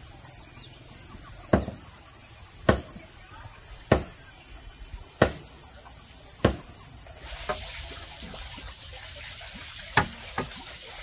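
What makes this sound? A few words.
insects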